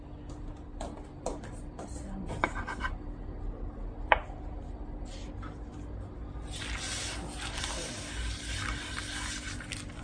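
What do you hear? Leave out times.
A few light clicks and knocks.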